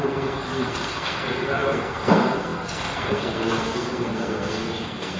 ESAD.CR, Portugal - Biblioteca ESAD - Sala de Informática
Recorded with TASCAM DR40